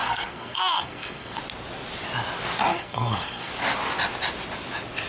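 Baby's short, strained vocal sounds during tummy time: a loud squeal falling in pitch about half a second in, then softer grunts and fussing noises.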